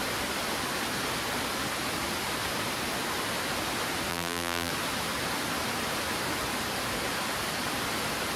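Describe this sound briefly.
Twin Falls, a waterfall of two streams cascading down rock ledges, rushing steadily in an even, unchanging roar of falling water.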